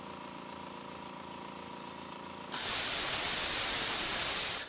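Homemade spark-plug arcjet thruster test-fired on compressed air: a very loud rushing blast starts about two and a half seconds in, lasts about two seconds, and cuts off suddenly with a quick falling whistle. Before the blast there is a steady hum.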